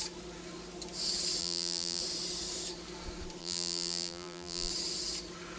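Several hissing draws on a Freemax Scylla sub-ohm tank run as an RTA with a 0.4-ohm dual coil at about 55 watts, air rushing through the tank as the coil fires. The longest draw lasts about two seconds; the shorter ones come in quick succession.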